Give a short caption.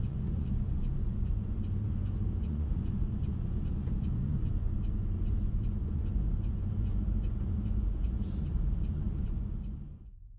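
Semi truck's diesel engine idling steadily, heard from inside the cab.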